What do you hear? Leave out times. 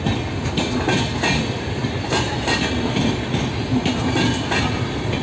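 Passenger train coaches rolling past close by.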